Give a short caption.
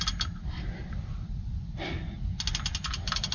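Large spinning reel's drag clicking rapidly as a big thresher shark pulls line off, in three runs of fast ratcheting clicks.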